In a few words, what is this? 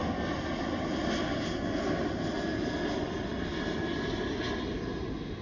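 airplane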